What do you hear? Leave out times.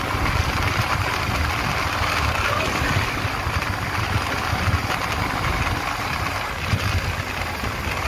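Motorcycle engine running under way, with steady road and wind noise from riding at speed.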